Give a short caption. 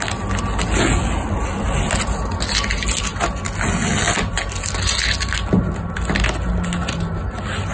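Masking tape being peeled off the edges of a watercolour painting: crackly ripping and tearing in several bouts, with quieter pauses between.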